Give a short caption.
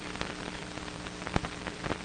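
Steady hiss with a constant hum and scattered clicks and crackles, the noise of an old film soundtrack.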